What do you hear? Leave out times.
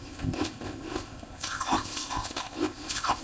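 Mouthfuls of shaved ice being chewed close to the microphone.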